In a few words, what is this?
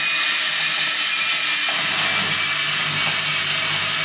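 washing machine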